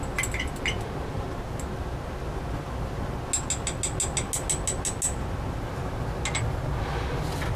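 Plastic cap being twisted onto a small glass sample vial: a quick run of about ten light, sharp clicks from the threads, about halfway through, with a few lighter ticks of glass handling before and after.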